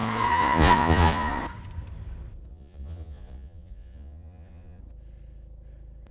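Car tyres screeching in a skid, with two sharp knocks, cutting off suddenly about one and a half seconds in. What follows is a low, steady rumble of a car cabin.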